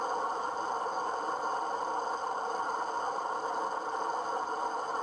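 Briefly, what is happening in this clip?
Steady, unchanging drone of a Ford Trimotor's three radial engines in flight, on an old recording that sounds thin and hissy with almost no bass.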